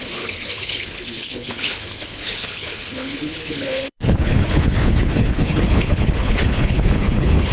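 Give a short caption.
A steady hiss like water running or gushing.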